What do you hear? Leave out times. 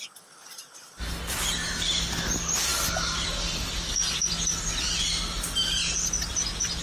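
Forest ambience.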